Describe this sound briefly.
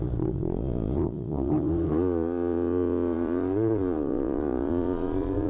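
Honda Winner 150 single-cylinder motorcycle engine fitted with a 62 mm big-bore kit.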